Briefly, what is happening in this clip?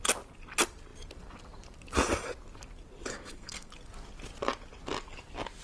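Close-miked eating of spicy instant noodles: wet chewing and a few longer slurps, with short clicks of chopsticks against the plate.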